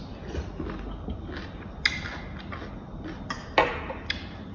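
Soft clicks and taps of someone eating: a handful of sharp clicks spread over a few seconds, the loudest about three and a half seconds in, over a faint background hiss.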